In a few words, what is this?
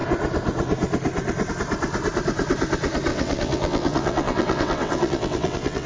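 mechanical noise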